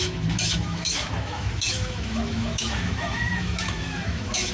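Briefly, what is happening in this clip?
Metal spatula scraping and clanking against a large aluminium wok while vegetables and pork are stir-fried, with sizzling underneath.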